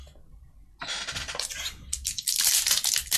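Trading cards clicking and sliding against each other, then a foil trading-card pack wrapper being torn open and crinkled, loudest over the last second or so.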